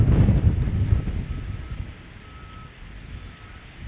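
Wind buffeting an outdoor nest-camera microphone as a low rumble that eases off about halfway through. Over it come faint short beeps at one steady high pitch, several times.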